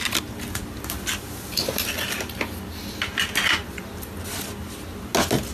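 Clear plastic clamshell packaging of a CPU being handled: scattered small clicks and crackles, with a louder double knock about five seconds in.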